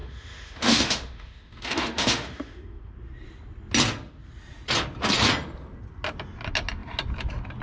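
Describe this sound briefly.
Irregular metallic clanks, clicks and short scrapes of rear drum-brake parts (brake shoes and their hardware) being handled and fitted onto the backing plate.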